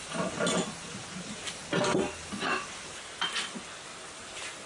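Metal clinks and knocks as the runner of a small water turbine is handled inside its cast housing: a handful of irregular hits, the loudest about two seconds in.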